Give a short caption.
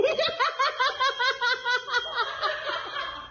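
Two long bouts of quick, high-pitched laughter.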